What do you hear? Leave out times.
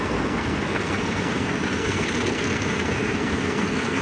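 Freight cars rolling past on curved track: a steady rumble of wheels on rail with thin, high wheel squeals.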